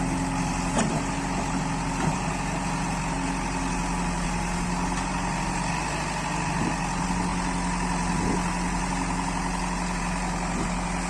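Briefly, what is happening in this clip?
Diesel engine of a JCB 3DX backhoe loader running steadily while its backhoe arm is pressed down to lift the machine's front end.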